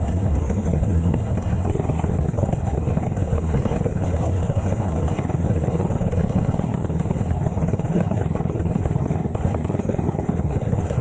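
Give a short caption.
Dirt-track race car's engine running hard at racing speed around a dirt oval, heard from an onboard camera close behind the driver, loud and steady throughout.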